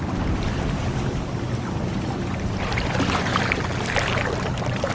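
Shallow sea water lapping and sloshing around a wading angler's body, with a steady low rumble. Brighter splashing about three seconds in.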